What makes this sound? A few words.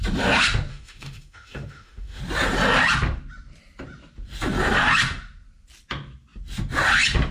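hand plane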